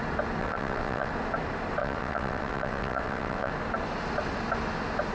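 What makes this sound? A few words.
turn signal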